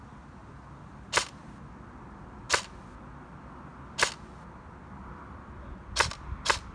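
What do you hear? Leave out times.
LCT AK-74 airsoft electric gun firing five single shots, each a sharp click.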